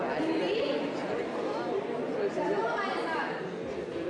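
Only speech: people talking, with voices overlapping.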